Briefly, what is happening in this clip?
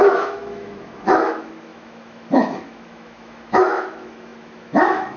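Great Dane barking repeatedly while left alone.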